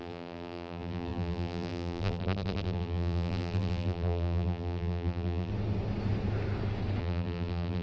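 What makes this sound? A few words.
car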